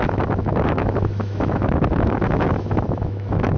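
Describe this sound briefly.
Small motorboat under way in choppy sea: strong wind buffeting the microphone in irregular gusts over the steady low drone of the boat's engine, with waves washing against the hull.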